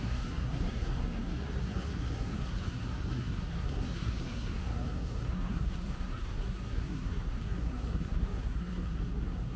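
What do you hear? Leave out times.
Steady road traffic noise: a continuous low rumble of vehicle engines and tyres, with no single event standing out.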